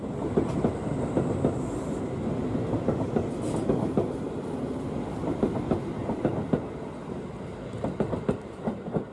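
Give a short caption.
Tobu 10000 series six-car electric train passing close by at low speed, its wheels clicking over rail joints and points.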